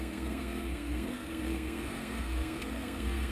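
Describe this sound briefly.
KTM 990 Adventure's V-twin engine pulling the loaded bike uphill on a loose rocky track.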